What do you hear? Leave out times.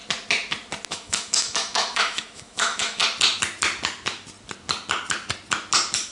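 Percussive massage.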